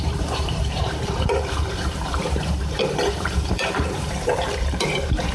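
Chicken in bubbling gravy being stirred in a metal karahi with a slotted spatula: wet squelching and bubbling of the gravy, with several sharp clicks of the spatula against the pan, the loudest about three and a half seconds in, over a steady low hum.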